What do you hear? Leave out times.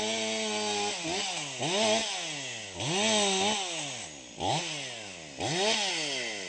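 Stihl MS 500i fuel-injected two-stroke chainsaw limbing a felled spruce.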